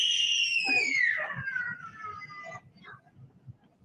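A child's long, high-pitched scream that slides steadily down in pitch and trails off after about two and a half seconds.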